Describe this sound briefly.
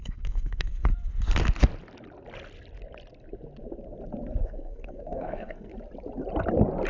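Wind noise and a few knocks on a handheld action camera's microphone.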